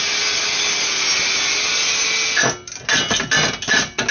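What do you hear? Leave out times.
Angle grinder with a cut-off wheel slicing through a sheet-metal case.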